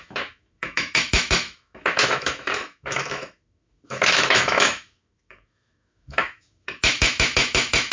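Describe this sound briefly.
Small hammer tapping on metal to drive a press-fit pin out of an airsoft M16 receiver from its unknurled side. It goes in short bursts of sharp taps.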